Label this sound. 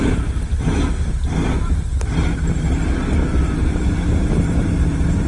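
truck engine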